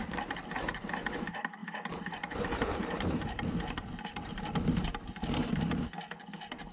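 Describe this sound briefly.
Low-temperature Stirling engine running, its flywheel crank and linkage making a steady, fast mechanical ticking.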